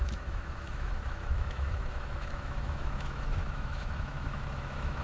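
Wind rumbling on the microphone, a gusting low rumble with a faint steady hum underneath.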